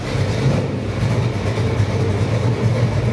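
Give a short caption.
Carbureted Chrysler 360 small-block V8 stroked to 408 cubic inches, running on an engine dynamometer. It holds steady at about 2,000 rpm.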